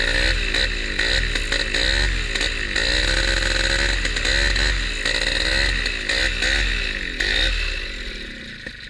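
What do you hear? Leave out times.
Simonini Mini 2 two-stroke paramotor engine and propeller running hard, with its pitch wavering.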